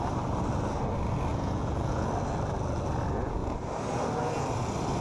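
A pack of modified mopeds riding together, their small engines buzzing at once, under a steady heavy rush of road noise on the camera's microphone.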